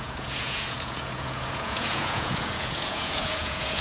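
Outdoor road ambience: a steady low hum of vehicle traffic that drops to a lower pitch about two seconds in, with faint scattered clicks of footsteps on asphalt and brief hissing swells.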